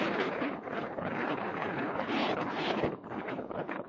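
Wind rushing and buffeting over the microphone of a camera on a moving motorcycle, loud and gusty, easing a little about three seconds in.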